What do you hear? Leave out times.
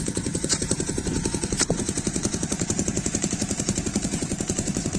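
A small engine running steadily at an even speed, its firing an unchanging rapid pulse.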